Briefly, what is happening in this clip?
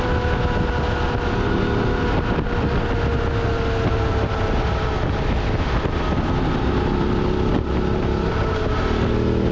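BMW F 850 GS Adventure's parallel-twin engine running under way, its pitch drifting slowly down and up, with heavy wind noise on the microphone.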